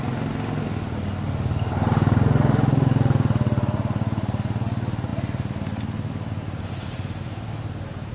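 A motor vehicle's engine running nearby, swelling loudest about one and a half seconds in and then slowly fading, as when it passes by.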